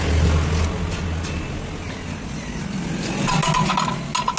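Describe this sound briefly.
A low rumble that swells and slowly fades.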